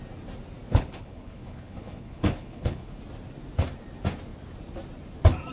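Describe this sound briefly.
Rubber balloon being batted by hand, a series of about ten short thumps at irregular intervals.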